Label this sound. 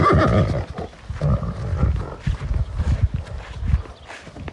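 horse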